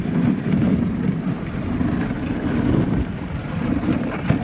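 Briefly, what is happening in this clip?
Dog sled running over a packed snow trail: the runners scrape and rumble on the snow, with wind buffeting the action camera's microphone.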